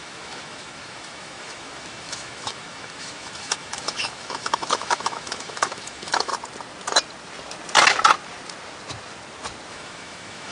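Small metal clicks and scrapes as a SOTO Amicus backpacking stove is unscrewed from its gas canister and handled, with two sharper clicks close together about seven and a half seconds in.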